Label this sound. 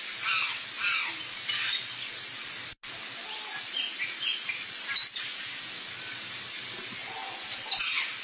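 bird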